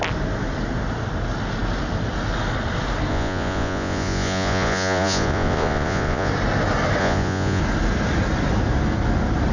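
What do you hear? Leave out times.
Steady running noise of a vehicle, heard from inside the cabin.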